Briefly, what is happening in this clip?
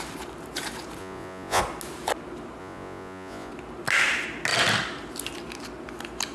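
Soft slime pressed and squished by hand, giving irregular sticky clicks and short squelching crackles, a few of them sharp and loud.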